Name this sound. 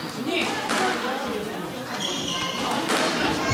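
squash ball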